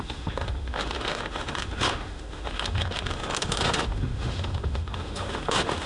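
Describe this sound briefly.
Black barbecue cover crinkling and crackling as it is handled and a knife saws a hole through it, in irregular short scrapes and crackles.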